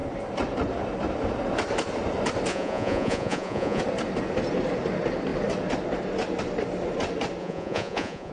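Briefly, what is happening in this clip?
RVZ-6 two-car tram train running past and away.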